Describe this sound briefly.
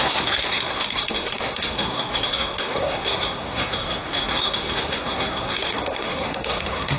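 Chain-link fence rattling and clinking in irregular runs of light metallic clicks as someone grips and climbs it.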